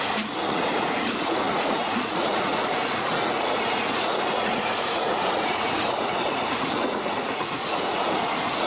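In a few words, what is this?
freight train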